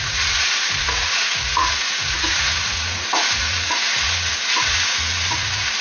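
A spatula stirring and scraping crumbly moong dal upma with grated coconut around a frying pan over a steady frying sizzle, with a few sharper knocks of the spatula against the pan.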